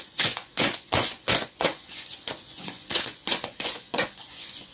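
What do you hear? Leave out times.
A deck of tarot cards being shuffled by hand.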